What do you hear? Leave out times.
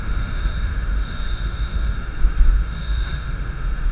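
Scooter ride through city motorbike traffic: steady wind rumble on the helmet-mounted camera over the Yamaha Mio Classico scooter running at cruising speed.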